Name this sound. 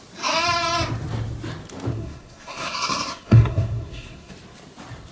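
lamb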